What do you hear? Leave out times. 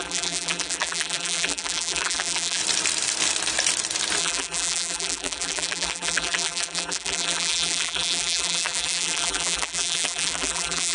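Skin-on chicken pieces frying in hot oil in a stainless steel pan: a steady, crackling sizzle with fine spatters throughout.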